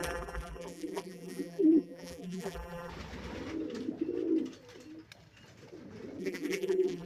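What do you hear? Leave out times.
Domestic pigeons cooing over and over, low coos overlapping one another without a break.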